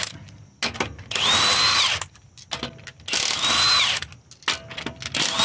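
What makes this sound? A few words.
impact wrench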